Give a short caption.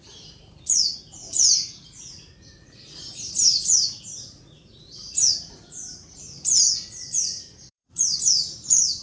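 White-eyes (pleci) calling noisily in quick clusters of two to four high, falling chirps, repeated over and over; the uploader presents it as a female calling for a male.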